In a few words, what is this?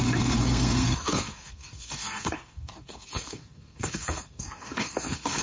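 paper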